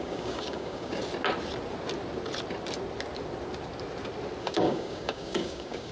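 Playing cards being dealt onto a poker table: a few sharp clicks and slaps, the loudest just under five seconds in, over a low steady background hiss.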